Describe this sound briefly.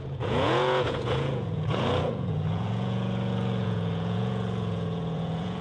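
Formula offroad competition buggy's engine revving hard.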